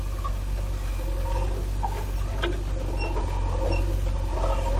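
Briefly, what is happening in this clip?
JCB 3DX backhoe loader's diesel engine running steadily while its backhoe bucket digs into a pile of rocks and soil.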